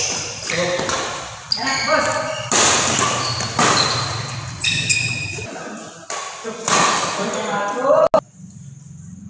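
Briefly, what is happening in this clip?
Badminton doubles rally.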